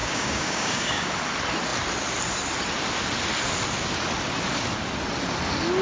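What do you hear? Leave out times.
Surf breaking and washing over jetty rocks, with wind on the microphone: a steady rush.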